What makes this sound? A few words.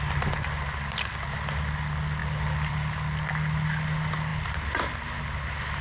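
spoon stirring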